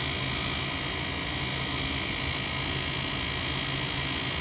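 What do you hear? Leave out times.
Goodman gas furnace's worn inducer motor running with a steady whir and hum, a noise the technician puts down to an internal fault, likely bearings on their way out.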